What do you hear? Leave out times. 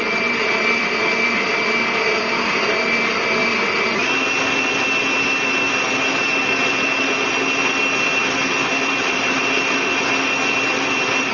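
Electric stand mixer running steadily with a motor whine, whisking egg whites and sugar into meringue.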